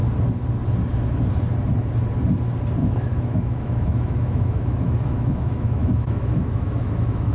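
A steady low mechanical hum, with a faint high tone held steady above it.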